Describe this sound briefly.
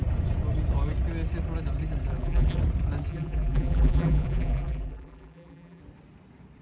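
Inside the cabin of a vintage car on the move: a loud, low rumble of engine and road noise.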